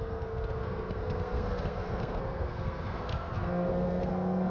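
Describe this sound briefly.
BMW F30 335i's turbocharged inline-six through a modified axle-back exhaust, the car driving toward the camera under power, its note jumping abruptly in pitch a few times. Light crackles are scattered through it.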